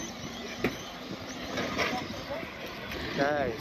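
Steady rumble and road noise of a golf buggy being driven, heard from the passenger seat, with a couple of short knocks. A person's voice comes in briefly near the end.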